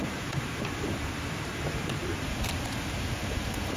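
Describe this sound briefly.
A few sharp clicks and taps as a mesh insect screen is handled and fitted over a car's open rear hatch, over a steady faint hiss.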